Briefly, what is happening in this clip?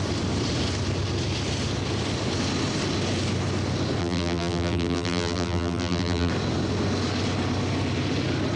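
Diesel-electric locomotives of a BNSF intermodal train pulling past with a steady, loud engine drone, the wheels on the rails adding a continuous rushing noise. The locomotives are working upgrade on Tehachapi Pass.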